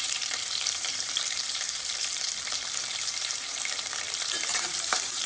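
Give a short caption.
Green chillies and sliced onions frying in hot oil in a kadai: a steady sizzle that grows louder.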